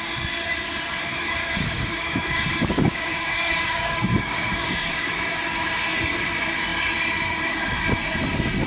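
National Express electric multiple-unit train running past with a steady high whine over the rumble of its wheels on the rails. Wind buffets the microphone in irregular gusts.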